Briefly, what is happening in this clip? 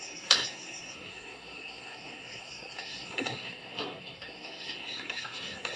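A utensil stirring and scraping a liquid soap mixture in a steel pot, over a steady high hiss.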